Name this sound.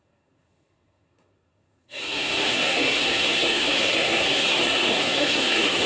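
belt grinder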